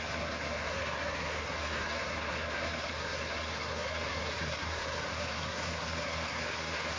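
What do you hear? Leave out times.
Compact combine harvester running while cutting wheat: a steady low engine drone with a rapid, even pulse and a steady whine above it from the working machinery.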